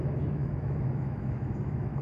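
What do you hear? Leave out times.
Insects chirring steadily in marsh vegetation, over a steady low hum.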